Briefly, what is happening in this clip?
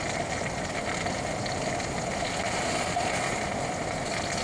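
Wood campfire burning.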